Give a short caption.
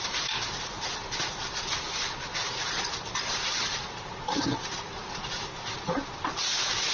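Hand work on metal toy parts: scattered clicks, taps and short scrapes.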